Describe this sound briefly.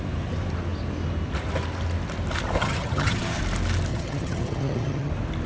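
A small child splashing and paddling in a swimming pool: water sloshing and splashing in irregular bursts over a steady low rumble.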